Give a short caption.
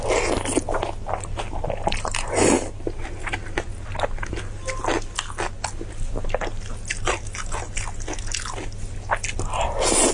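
Close-miked chewing of saucy food: wet, crunchy biting and mouth clicks that keep going.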